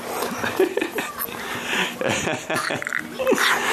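Young child making animal noises: a string of short voiced yelps and cries with bending pitch.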